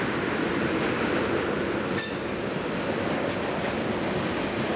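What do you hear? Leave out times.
Freight train cars rolling past close by: a loud, steady rumble of steel wheels on the rails with a clickety-clack.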